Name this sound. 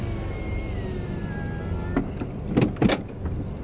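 power window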